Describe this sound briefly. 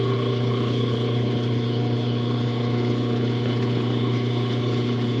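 Steady electric machine hum, an even low drone with a faint higher whine over it, from running shop machinery.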